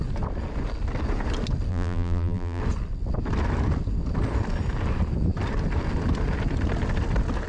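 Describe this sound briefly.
Wind rumbling on the bike-mounted camera's microphone, mixed with mountain-bike tyres rolling over a gravel and rocky trail and a few sharp knocks from the bike over stones.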